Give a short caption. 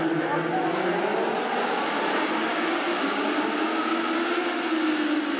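A pack of Legends race cars running together through a turn, their motorcycle-derived engines making a dense, overlapping drone.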